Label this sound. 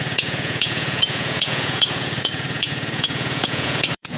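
hammer and chisel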